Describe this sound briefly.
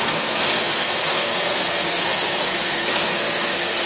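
Union Pacific freight train of covered hopper cars rolling steadily past, a continuous rumble of wheels on rail with occasional clicks over rail joints. Thin steady wheel squeal runs under the noise.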